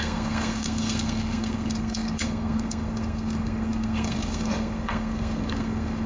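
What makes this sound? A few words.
phone parts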